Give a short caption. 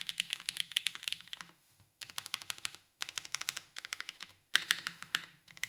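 Fast, continuous typing on a Singa Jaguar V2 mechanical keyboard (top-mounted aluminium plate with flex cuts, lubed and filmed SP-Star Meteor V3 switches, GMK keycaps): a dense stream of crisp key clacks.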